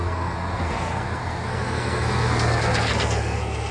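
Road traffic passing on a highway: the drone of one vehicle going away, then another vehicle passing, loudest about three seconds in, with a few short clatters.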